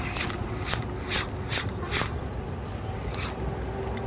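Spinning reel being cranked as a jerkbait is twitched and retrieved: a string of sharp, irregular clicks that thin out after about two seconds.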